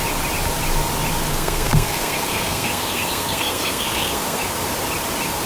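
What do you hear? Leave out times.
Outdoor ambience.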